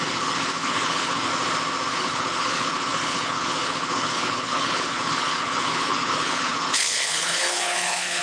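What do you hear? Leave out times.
Air compressor running steadily.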